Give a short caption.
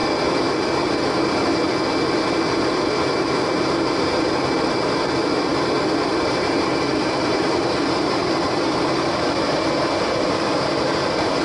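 Kirby Diamond Edition upright vacuum running on high speed with its brush roll spinning: a loud, steady motor whine over rushing exhaust air blowing out of the fill tube.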